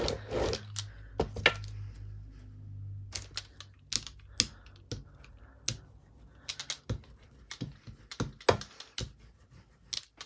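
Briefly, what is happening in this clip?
Rubber brayer loaded with paint rolled back and forth over crumpled brown kraft packaging paper, making a rough, crinkly, tacky rolling noise in several bursts, with clicks and knocks in between.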